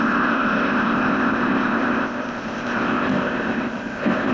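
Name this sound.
electrical hum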